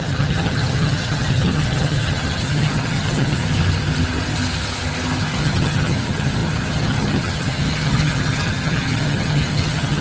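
Bathtub faucet running: a steady stream of water pouring from the spout into a tub of bathwater and bubble-bath foam, with a low steady hum underneath.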